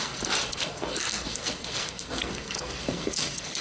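Handcuffs being unlocked and taken off: a run of irregular light clicks and knocks, with shuffling movement.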